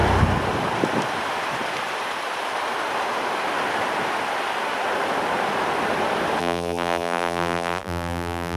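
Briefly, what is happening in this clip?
Strong wind blowing across the microphone.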